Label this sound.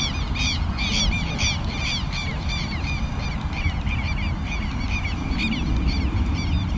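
birds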